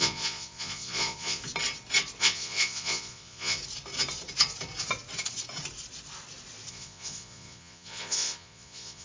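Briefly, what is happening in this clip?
Many light metallic clicks and clinks as a steel brake caliper mounting bracket is set over the rotor and its bolts are run in.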